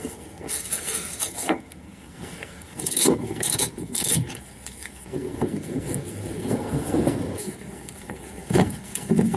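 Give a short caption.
Hands and tools working at fittings on a car's underbody: irregular clicks, knocks and scrapes.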